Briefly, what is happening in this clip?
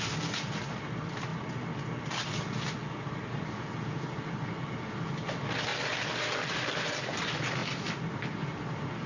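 Kitchen handling noises: intermittent knocks, clicks and clatter.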